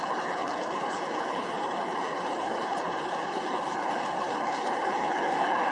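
Jet engines of a large airliner on final approach: a steady rushing noise that grows a little louder near the end as the aircraft comes closer.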